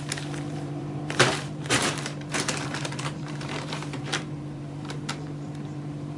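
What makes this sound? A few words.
plastic bag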